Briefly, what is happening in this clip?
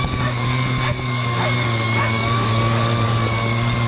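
Carboncore hexacopter's electric motors and propellers whirring steadily, recorded on board.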